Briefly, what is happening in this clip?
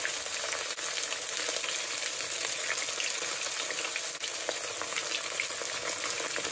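Thinly sliced steak frying in very hot oil in a pot: a steady sizzle with scattered crackles and pops.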